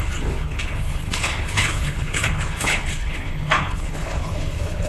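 Restaurant clatter: dishes and cutlery clinking in scattered knocks, over a steady low hum and faint voices.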